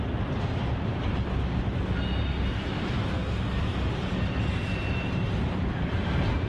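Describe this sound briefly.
Union Pacific double-stack container train rolling past: a loud, steady rumble and clatter of the well cars' wheels on the rails.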